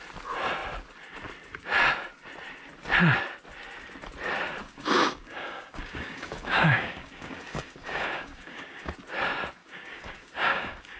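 A person breathing hard and rhythmically from exertion on a climb, a loud breath about every second or so, with a few exhales voiced in a tone that falls in pitch.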